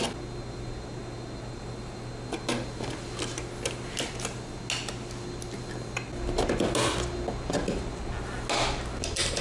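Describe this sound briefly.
Irregular sharp clicks and knocks of computer hardware being fitted onto a bare motherboard, as a stock Intel CPU cooler is pressed into place.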